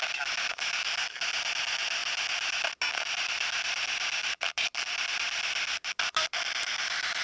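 Steady hiss of radio static, cut by several brief, sudden dropouts around the middle and again about two-thirds in. A faint voice in the static is read by the uploader as 'not this time cuz they're sleeping'.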